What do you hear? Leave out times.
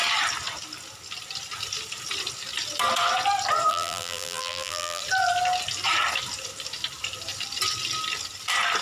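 Cassava getuk balls deep-frying in hot oil in a steel wok, a steady sizzle, being half-fried for freezing. A metal ladle and tongs knock sharply against the wok a few times as pieces are scooped out and turned.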